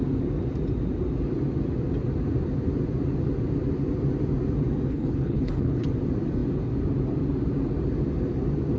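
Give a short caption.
Steady low rumble of cabin noise inside an Airbus A321 airliner in flight, the engines and airflow heard from a window seat.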